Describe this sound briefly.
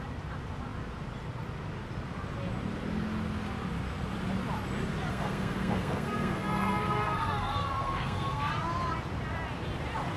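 City road traffic: a steady low rumble of cars, buses and motorbikes crawling in congestion.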